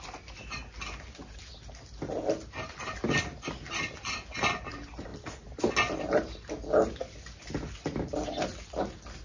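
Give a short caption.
Corgi puppies eating together from a metal bowl: irregular chewing, clicks and clinks against the bowl, with short puppy noises now and then.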